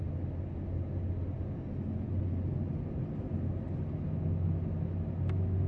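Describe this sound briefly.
Airbus A320's CFM56-5B jet engines heard from inside the cabin.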